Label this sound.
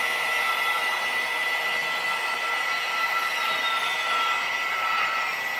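band saw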